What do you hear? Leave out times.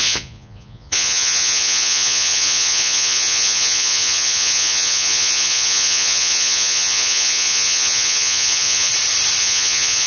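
Compressed air hissing steadily out of the hose of a Campbell Hausfeld 20-gallon, 2 HP air compressor as the tank is bled down.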